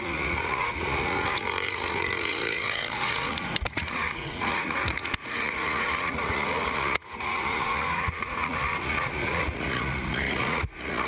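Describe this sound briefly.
Racing ATV engine under hard throttle, its pitch climbing and falling through shifts and throttle changes.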